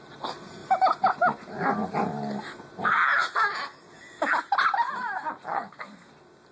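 A dog growling and barking during rough play-wrestling, in several bursts with short pauses.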